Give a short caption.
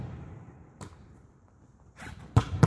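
A volleyball being struck by a player's hands and forearms and rebounding off a concrete-block gym wall.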